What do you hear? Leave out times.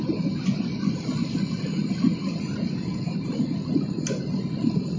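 Steady low rumble of an Airbus A320's engines and rushing airflow heard inside the passenger cabin during the climb after takeoff, with a few light clicks.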